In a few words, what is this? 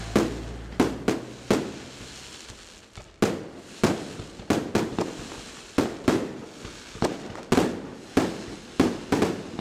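fireworks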